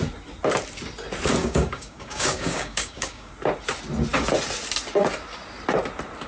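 Christian Louboutin Pigalle 120 stiletto heels clicking on a wooden floor at a steady walking pace, about ten sharp heel strikes, stopping a little over five and a half seconds in.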